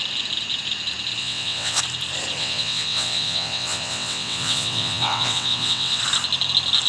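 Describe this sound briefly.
Night chorus of calling frogs and insects: a steady, high, finely pulsing trill that runs on without a break, with scattered short, lower sounds.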